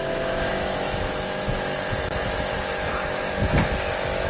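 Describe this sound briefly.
Perodua Kenari engine running with a worn air-conditioning compressor pulley bearing, a steady metallic rattle of metal on metal: the pulley bearing has failed and the pulley is loose.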